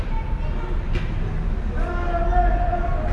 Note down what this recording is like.
singing guys in the streets of Gijon